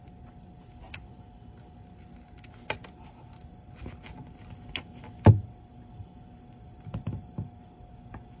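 Scattered small clicks and taps of a small screwdriver and the plastic, rubber-gripped housing of an infrared thermometer being handled on a tabletop while a tight screw is worked at. One louder knock about halfway through, and a short run of taps near the end.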